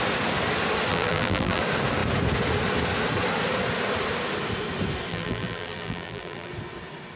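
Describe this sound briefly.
PKP Intercity EP07 electric locomotive hauling a passenger train past at speed.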